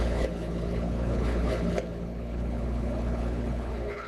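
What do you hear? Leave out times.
Bench grinder motor running with a steady hum while steel arbor press parts are held against its wire wheel to clean them, giving a rasping hiss.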